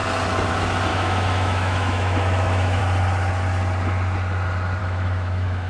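Passenger train running past on the line, a steady low engine drone with rushing running noise. The running noise thins out toward the end as the train draws away.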